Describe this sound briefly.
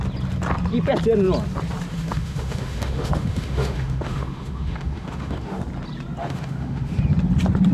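A small motorcycle engine approaching.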